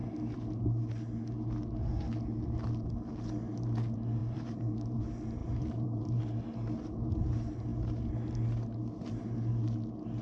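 Footsteps on a rocky gravel trail, roughly three steps every two seconds, over a steady low hum with a fixed pitch.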